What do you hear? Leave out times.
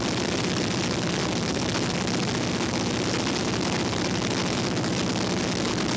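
Vintage open-cockpit biplane's engine and propeller running steadily in cruise flight, with heavy wind rush over the open cockpit buffeting the microphone.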